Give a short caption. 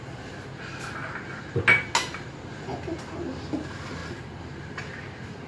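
Spoon clinking against bowls while fruit salad is spooned out: a few scattered light clinks.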